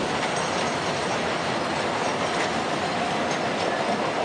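Container freight train rolling past close by: a steady rumble and rattle of wheels on rails and wagons, with faint high wheel squeal.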